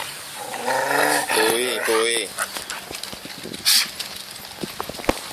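A man calling a dog by name, “Puy, puy”, in a drawn-out voice. About three and a half seconds in comes a single short, sharp noisy sound, followed by a few light clicks and taps.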